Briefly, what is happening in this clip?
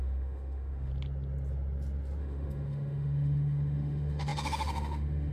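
An engine running with a low, steady rumble.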